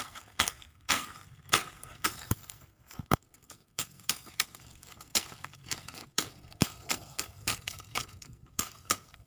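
Dry twigs and stems snapping and cracking as brush is broken and pulled away, in a series of sharp, irregular snaps about one or two a second.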